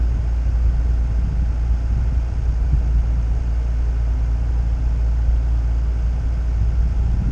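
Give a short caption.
Steady low rumble of a vehicle driving along an asphalt road: engine running at a steady cruise, with tyre and wind noise on the microphone.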